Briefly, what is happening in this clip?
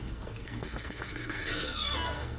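Kittens meowing.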